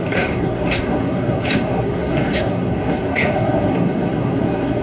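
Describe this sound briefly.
A series of short, sharp clicks, about seven, at irregular intervals.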